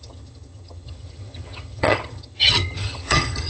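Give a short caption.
Chicken in yogurt gravy simmering in an open pressure cooker, with faint small crackles.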